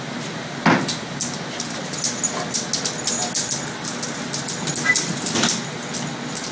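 A dog's claws clicking and skittering on a hard, smooth floor as it plays, in quick irregular runs, with one loud knock about a second in.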